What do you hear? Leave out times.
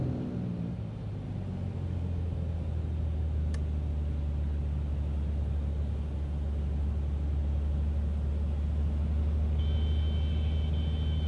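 Beechcraft A36 Bonanza's flat-six engine heard from the cockpit.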